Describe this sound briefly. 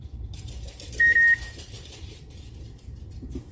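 Electric oven's touch control panel beeping as a 400°F bake setting is keyed in.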